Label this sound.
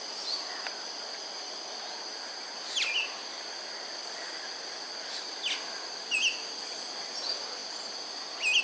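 birds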